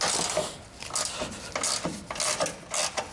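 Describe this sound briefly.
Ratchet clicking as 13 mm bolts are backed out of a steel radiator support bar.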